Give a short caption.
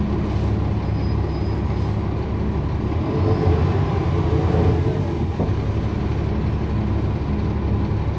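The Cummins ISL9 straight-six diesel of a 2012 NABI 40-SFW transit bus running steadily as a low drone.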